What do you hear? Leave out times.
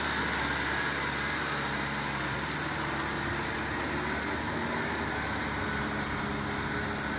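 Kubota M6040SU tractor's four-cylinder diesel engine running hard under load as it drags a rotary tiller through deep mud and water.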